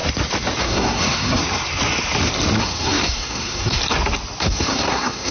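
Water pouring from a bottle onto wet ashes in a stone fire ring, dousing the campfire: a steady splashing with a couple of louder splats about three and a half and four and a half seconds in. It eases off shortly before the end.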